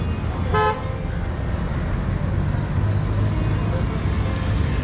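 A vehicle horn gives a short toot about half a second in and a few more brief toots near the end, over a steady low rumble.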